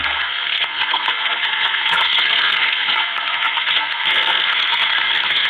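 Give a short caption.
A steady hissing rush of sea water and wind around a sea kayak moving through a choppy sea, with small splashes and knocks scattered through it.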